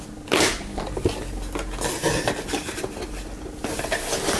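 A thin cardboard box being opened by hand: a sharp snap about half a second in as the lid flap comes free, then small clicks and a scraping rustle of cardboard as the lid is folded back.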